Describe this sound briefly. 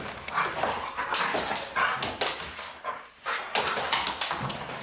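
Two dogs, a Hungarian vizsla and a black-and-white pointer, play-fighting.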